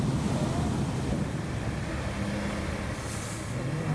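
Engine and road rumble heard from inside a moving passenger vehicle, low and steady, with a brief hiss about three seconds in.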